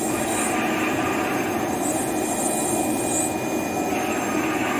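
CNC router spindle with its bit cutting round printed shapes out of a flat board: a steady grinding cutting noise with a thin high whine that drops out about four seconds in.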